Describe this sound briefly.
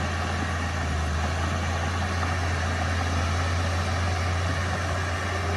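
Komatsu D31P bulldozer's diesel engine running steadily with a strong low hum and small rises and dips in load.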